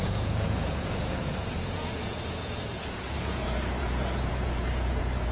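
Canal passenger boat's engine running steadily under a rushing noise, heard from inside the open-sided cabin while under way. The low hum eases a little about halfway through, then grows louder again.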